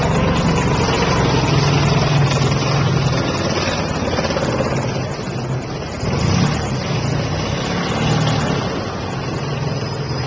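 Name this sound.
engine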